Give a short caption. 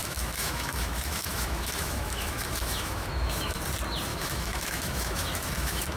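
Dry banana leaves and banana fibre rustling and crackling as a leaf-wrapped heap of plantain is tied up by hand, over a steady low rumble.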